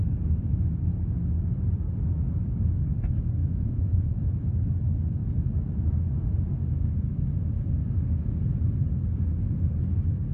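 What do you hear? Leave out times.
Cabin noise of a jet airliner climbing just after takeoff, heard from a window seat: the engines at climb power and the rushing airflow make a steady, low-pitched rumble that does not change.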